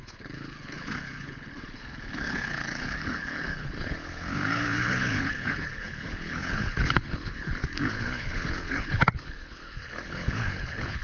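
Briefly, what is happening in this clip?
Dirt bike engine revving up and down while riding through deep snow, with a few sharp knocks along the way.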